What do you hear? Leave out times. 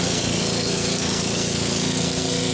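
An engine running steadily, its pitch dipping and rising a little a few times, over a steady hiss of water spraying from a hose.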